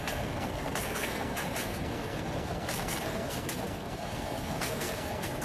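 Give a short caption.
Passenger train coaches running along the track, heard from an open window: a steady rumble of wheels on rails with frequent clicks as the wheels cross rail joints.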